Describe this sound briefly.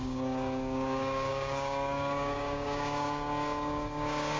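Spec Miata race car's four-cylinder engine heard from inside the cockpit, pulling up through the revs under throttle.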